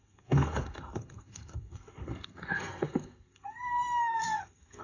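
A ginger kitten gives one long, high meow near the end, holding its pitch and dropping at the end. Earlier, about half a second in, a sudden thump is the loudest sound, followed by soft rustling.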